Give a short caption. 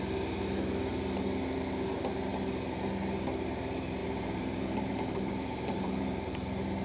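John Deere backhoe's diesel engine running steadily.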